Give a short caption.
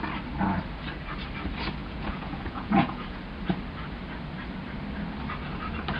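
Two border collies play-wrestling, with brief dog vocal sounds scattered through.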